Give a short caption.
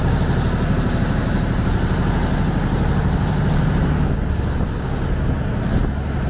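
Canal taxi boat's engine running steadily under way, a loud low rumble heard from on board, with water rushing past the hull.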